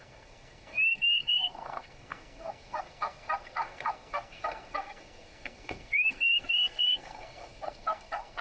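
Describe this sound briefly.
Wild turkey hen giving the assembly call to gather her poults.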